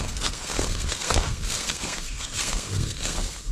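Bison cow grunting low and faintly, a sign that she is stressed at being separated from the herd. Footsteps swish through tall grass alongside it.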